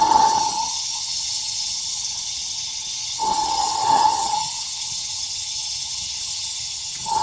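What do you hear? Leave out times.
Gas burner of a Märklin BR 89 live-steam model locomotive pulsing in a slow beat that imitates a Westinghouse air pump.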